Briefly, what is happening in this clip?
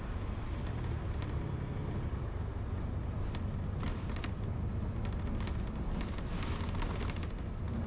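Steady low engine and road rumble heard from inside a moving city bus.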